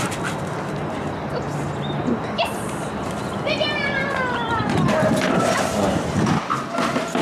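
Animal calls: a short rising chirp near the middle, then a falling call with several overtones about three and a half seconds in, followed by an indistinct person's voice.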